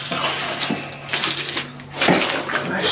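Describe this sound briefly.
Paper and foil fast-food wrappers crinkling and rustling as wrapped burgers and food are handled and moved about on a table.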